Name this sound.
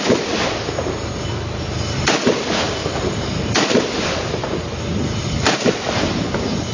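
rifle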